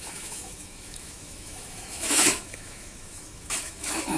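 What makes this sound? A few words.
handling noise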